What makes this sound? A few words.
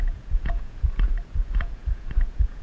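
footsteps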